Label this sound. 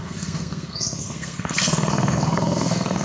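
bird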